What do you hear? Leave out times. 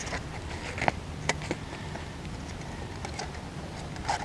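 Scattered light clicks and metallic taps as a folding sheet-metal stove's hinged panels are unfolded and pinned together with a wire rod by hand. The clicks are faint and irregular.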